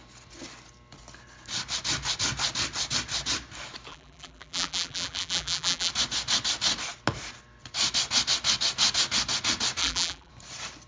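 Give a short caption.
Hand sanding: sandpaper wrapped on a small wooden block rubbed quickly back and forth over a thin piece of wood. It comes in several long runs of rapid strokes.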